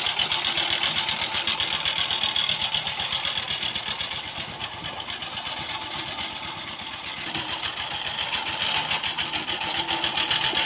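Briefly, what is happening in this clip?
Two-wheel power tiller's single-cylinder diesel engine running steadily under load with a fast, even chug as the tiller is driven along.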